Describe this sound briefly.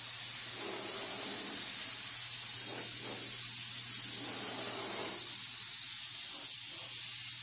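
Air-powered gravity-feed paint spray gun hissing steadily as it lays down a heavy final coat of paint.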